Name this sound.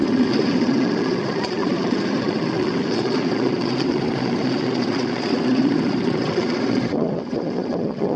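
outboard motor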